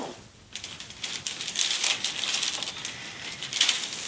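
Paper gift bag and its contents rustling and crinkling as a child rummages inside it, in irregular bursts starting about a second in.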